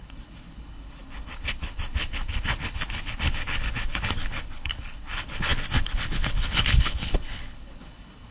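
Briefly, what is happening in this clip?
Kitchen knife sawing back and forth through a lemon on a wooden cutting board, cutting it into thin slices. Several stretches of quick rasping strokes, each slice finishing with a sharp knock of the blade on the board.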